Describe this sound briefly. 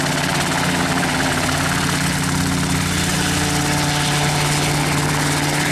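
RotorWay kit helicopter hovering low, its piston engine and main rotor running steadily.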